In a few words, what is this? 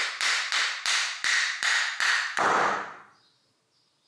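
hammer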